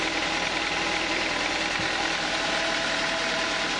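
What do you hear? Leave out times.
Band sawmill running steadily with no cut under way: a constant mechanical drone with a steady high tone.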